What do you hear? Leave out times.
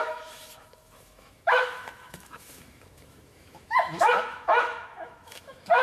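A dog barking repeatedly.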